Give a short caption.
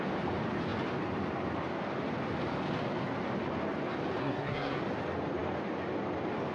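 An areca nut processing machine running with a steady, loud mechanical rattle and rumble.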